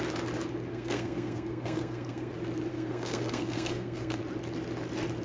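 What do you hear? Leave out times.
Irregular rustling and crinkling of stitching project bags and fabric being handled, over a steady low hum.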